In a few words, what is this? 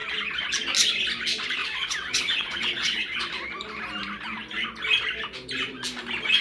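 budgerigar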